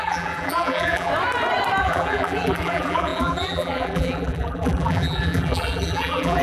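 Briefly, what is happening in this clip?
Live basketball game in a gym: a basketball bouncing on the hardwood floor amid the shouting voices of players and spectators.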